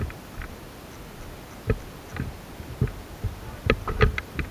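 Scattered short clicks and knocks, a few at a time, with a small cluster near the end.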